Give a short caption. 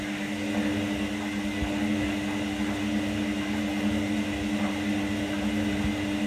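Candy GrandO front-loading washing machine tumbling a load of wet towels, its drum motor running with a steady, even hum.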